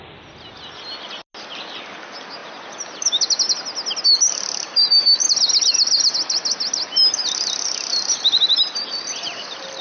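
Small songbirds singing in quick, high, rapidly repeated trills and chirps over a faint steady outdoor hiss, starting about three seconds in.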